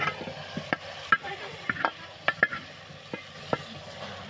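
Cluster beans sizzling in hot oil in a metal pot while a ladle stirs them. The ladle knocks and scrapes against the pot at irregular intervals, with a louder metal clatter right at the start.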